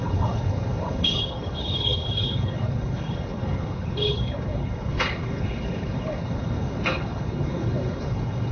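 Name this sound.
police siren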